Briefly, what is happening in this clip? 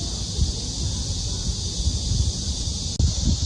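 A steady, high-pitched chorus of cicadas droning, with a low rumble underneath.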